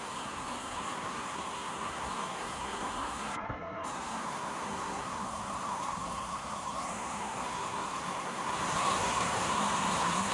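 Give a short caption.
Heavy flow of water pouring out of a drain's exit pipe and cascading down a stream channel as a steady whitewater rush, swollen by high water after heavy rain.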